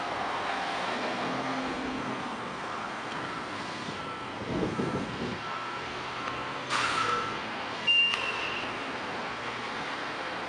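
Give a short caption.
Fire pumper backing into its station bay: diesel engine running low under a steady reversing alarm that beeps at regular intervals.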